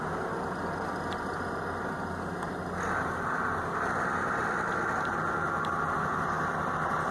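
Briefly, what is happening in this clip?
Truck engine running steadily.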